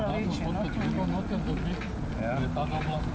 Mestni park, Slovenia - corners for one minute
one minute for this corner: Mestni park
Maribor, Slovenia